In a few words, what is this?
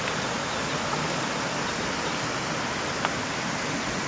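ambient noise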